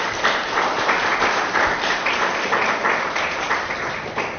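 Audience applause in a conference room: many people clapping, fading away near the end.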